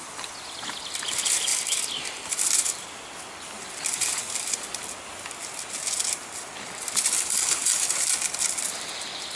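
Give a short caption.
Irregular rustling and scuffling bursts as a pit bull hangs from a springpole and jerks and bounces on the rope, its paws scraping dry forest litter.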